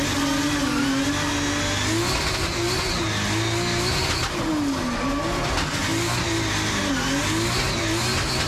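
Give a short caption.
Nissan S14's 2JZ straight-six heard from inside the cabin, held at high revs through a drift, its pitch rising and falling with the throttle and dropping sharply several times. Tyres squeal at times.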